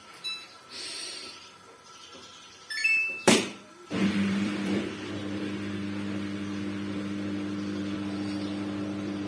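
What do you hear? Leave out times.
Samsung front-loading washing machine control panel beeping at button presses.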